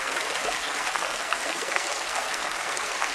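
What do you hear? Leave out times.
Shallow rocky stream running over stones: a steady rushing and trickling of water.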